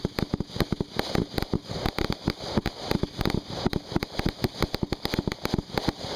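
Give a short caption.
Fireworks firing at close range from beside the launch racks.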